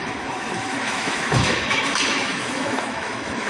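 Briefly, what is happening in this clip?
Ice rink game noise: a steady wash of skates on ice and arena sound during hockey play.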